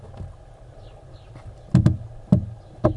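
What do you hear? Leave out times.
Irregular knocks and taps as barn owl chicks step and shuffle about on the floor and against the walls of a plywood nest box.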